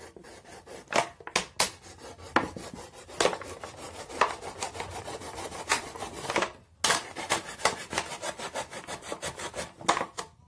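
Kitchen knife sawing through a thin clear plastic bottle: a fast run of scraping strokes, with louder sharp strokes now and then. The cutting stops about a second before the end.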